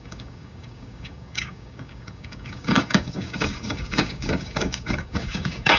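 Precision screwdriver turning a small screw into a plastic computer mouse's circuit board, a run of faint clicks and scrapes starting about two and a half seconds in. About five and a half seconds in comes one sharp clack, the loudest sound.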